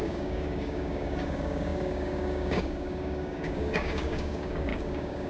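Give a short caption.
Mini excavator's diesel engine running at a steady speed, with occasional short clanks and rattles.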